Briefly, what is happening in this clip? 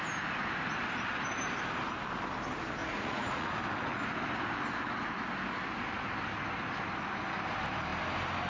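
City buses' diesel engines running and moving off, over steady road traffic noise.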